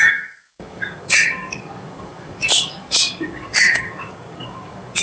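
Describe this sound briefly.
Close-up wet chewing and lip smacking while eating curry-soaked chicken: about eight sharp, irregular smacks, starting after a moment of dead silence.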